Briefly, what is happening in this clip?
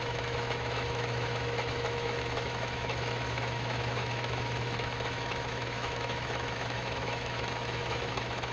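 Small bench metal lathe running steadily, its motor and drive giving a constant hum while the tool cuts the turning workpiece with a continuous scraping sound.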